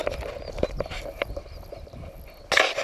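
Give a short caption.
Footsteps and rustling through tall grass, with wind rumbling on a body-worn camera's microphone.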